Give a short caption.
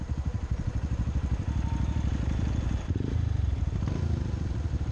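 Motorcycle engine running at steady road speed as it rides along, with heavy wind rumble on the microphone.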